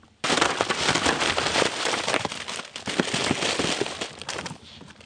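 Dozens of plastic-wrapped Oreo biscuit packs tipped out of a cardboard box, tumbling onto a pile with a dense crackling rustle of wrappers. It starts suddenly about half a second in and thins out toward the end, with one last clatter near the end.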